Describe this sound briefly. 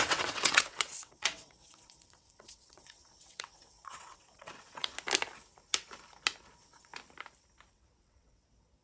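Plastic snack bag of Kit Kat Pops crinkling as it is handled and shaken, with the small chocolate balls clicking and rattling as they drop and roll onto the stainless-steel ice-cream-roll cold plate.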